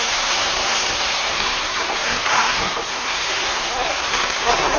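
Steady rushing noise of skiing: wind on the camcorder microphone and skis sliding over packed snow.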